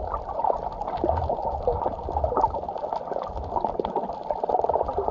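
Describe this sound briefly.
Muffled sloshing and gurgling of water around a submerged camera, with irregular low rumbles and crackling.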